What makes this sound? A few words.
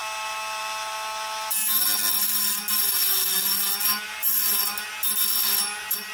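rotary tool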